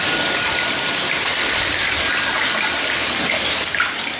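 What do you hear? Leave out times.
Water running and splashing into a shampoo bowl as a client's hair is rinsed.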